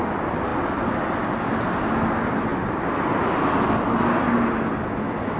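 Road traffic noise from cars passing on the street, with one vehicle swelling louder and fading away about three and a half seconds in.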